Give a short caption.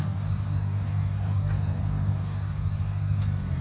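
Steady low hum of an idling engine.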